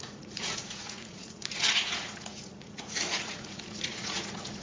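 Hands squishing and kneading raw ground-meat meatloaf mixture with crushed pork rinds in a plastic bowl: irregular wet squelching, loudest about two seconds in.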